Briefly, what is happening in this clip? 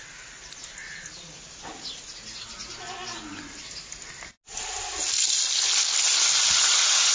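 A ladle stirring sliced onions frying in oil in a steel karahi, with many sharp scrapes and knocks of the ladle against the pan over a sizzle. After a quieter stretch and a sudden break, a loud, steady sizzle of tomatoes and green chillies frying in hot oil.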